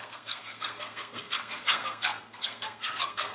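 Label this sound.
rubbing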